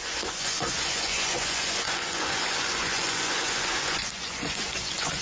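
Oil sizzling in a frying pan with pasta and garlic bread frying in it: a steady frying hiss with a few faint ticks, dropping off a little after about four seconds.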